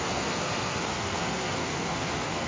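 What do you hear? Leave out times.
Heavy rain downpour.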